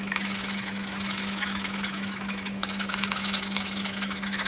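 Pink chalk scratching and rubbing on a paper card as a heart is coloured in, a faint, fast, scratchy rasp of many short strokes.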